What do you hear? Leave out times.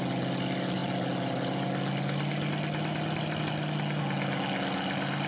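Mega mud truck engine running loud.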